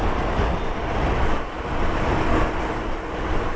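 Wind buffeting the microphone of a moving motorcycle, an uneven rushing over a low rumble of engine and road noise.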